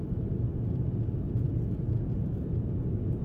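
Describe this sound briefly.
Steady cabin noise inside an Airbus A330-300 in flight: a low, even rumble of the jet engines and the air rushing past the fuselage.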